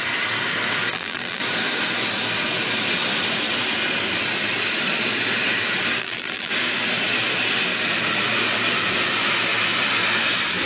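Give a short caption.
Plasma torch of a portable CNC plasma cutting machine cutting metal plate.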